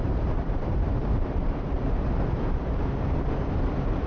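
Motorcycle at highway speed, about 90 km/h: a steady rush of wind on the helmet-mounted microphone over the engine's even drone and tyre noise.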